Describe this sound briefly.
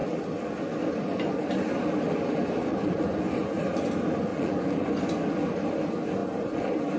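Steady, loud drone of running forge-shop equipment, with a few faint metal clicks from the tongs and hook.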